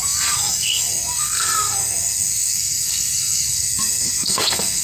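Badminton racket striking a shuttlecock: a few sharp taps close together near the end, as a rally gets under way. Before that, a steady hiss with faint chirp-like calls or distant voices.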